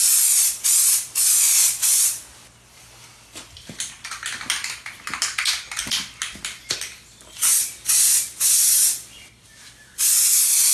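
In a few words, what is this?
spray can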